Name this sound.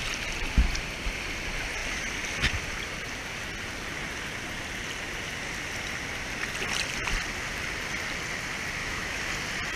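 creek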